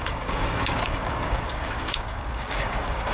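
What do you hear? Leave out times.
Cairn terriers play-wrestling on a wooden deck: a run of scuffling and clicking, with short whimpers and yips from the dogs now and then.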